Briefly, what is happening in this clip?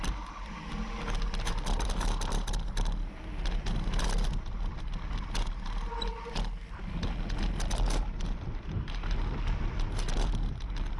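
Mountain bike riding fast down a dirt trail: wind buffets the microphone in a steady deep rumble over the hiss of the tyres on dirt, with frequent sharp clicks and knocks as the bike rattles over bumps.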